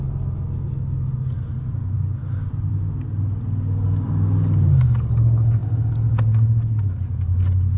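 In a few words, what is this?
wiring connectors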